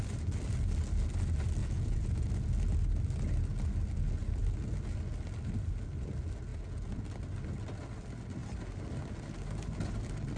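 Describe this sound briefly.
Inside a car driving through heavy rain: a steady low rumble from the car on the wet road, with the hiss of rain on the windshield over it.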